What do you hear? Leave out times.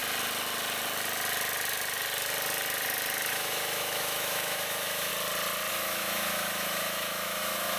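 Two-wheel walking tractor engine running steadily while pulling a loaded trailer through deep mud.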